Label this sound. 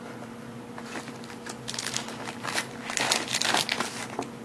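card wrapper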